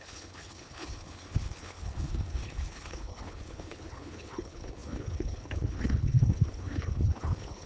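A horse walking over grassy pasture: soft, irregular hoofbeats with low thuds, heaviest about six seconds in.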